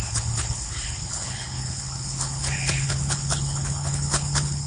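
Crickets chirring steadily over a low steady hum, with faint irregular clicks from a felting needle poking through wool into a foam pad.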